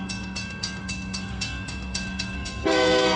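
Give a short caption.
Union Pacific diesel freight locomotive's horn sounding six blasts, short and long, for the grade crossing.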